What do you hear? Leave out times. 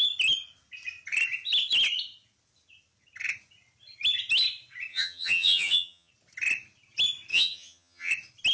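Ruby-throated bulbuls (kutilang emas), several at once, calling noisily: dense, overlapping short chirping calls in quick succession, with a few brief pauses.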